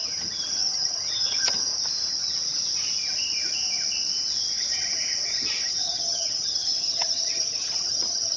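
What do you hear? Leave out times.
Forest insects keep up a steady high-pitched drone.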